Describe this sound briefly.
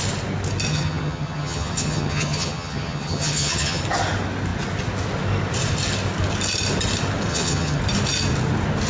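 Small glass pebbles clinking and scraping in clear dishes as hands and bare feet press and shift on them, in scattered, irregular clicks over a low steady rumble.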